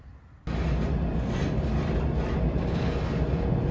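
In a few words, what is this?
tram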